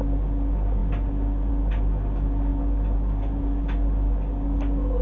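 Steady low hum of saltwater aquarium equipment such as pumps, with a few faint ticks scattered through it.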